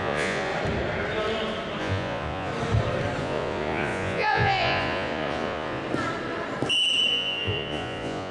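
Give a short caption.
Gym crowd chatter with overlapping voices.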